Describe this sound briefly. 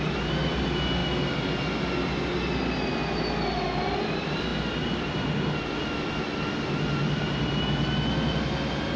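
Cabin sound of a 2008 MAN Lion's Classic city bus under way: its Voith DIWA 864.3 automatic gearbox makes a noisy whine of several tones that rise and fall with road speed, over the low hum of its MAN E2876 CNG engine.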